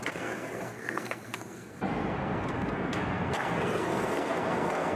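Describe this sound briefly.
Skateboard wheels rolling loudly over concrete, with sharp clacks and knocks of the board hitting the ground at several points.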